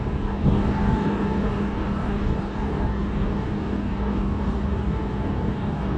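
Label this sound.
hydraulic pump motor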